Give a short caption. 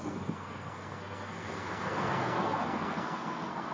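Classic Scania V8 trucks driving past.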